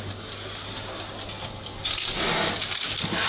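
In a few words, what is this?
oven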